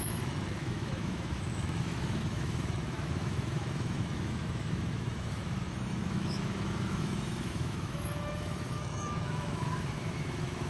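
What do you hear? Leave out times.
Motorcycle and scooter engines running in slow, crowded street traffic, heard from a motorcycle riding among them: a steady low engine drone.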